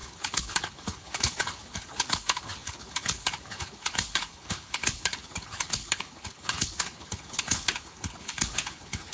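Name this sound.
earth rammer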